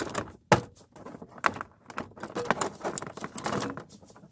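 Hands pressing and shoving on a 3rd-gen Toyota 4Runner's plastic dashboard to push it down onto its windshield clips: a run of knocks, clicks and rustling, the sharpest knock about three-quarters of a second in.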